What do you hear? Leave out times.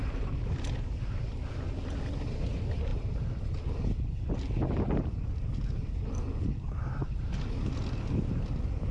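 Wind buffeting the camera microphone of a downhill mountain bike at speed, with frequent sharp knocks and rattles as the bike runs over rough dirt trail.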